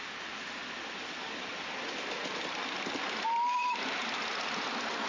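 Miniature ride-on steam locomotive approaching along the track, under a steady hiss, with one short whistle toot, slightly rising, a little over halfway through.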